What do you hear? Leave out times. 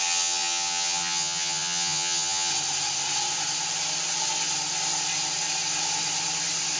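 Wide-cut bandsaw mill running through a cut in a silver maple log: a steady, loud hiss of the blade in the wood over the mill's motor hum.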